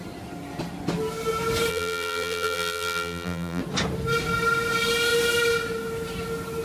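Steam locomotive whistle blown twice, two long steady blasts of about two seconds each, with a sharp click between them, over the low rumble of the passenger cars on the rails.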